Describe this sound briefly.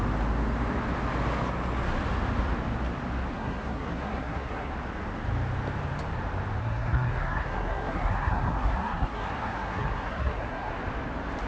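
Road traffic passing.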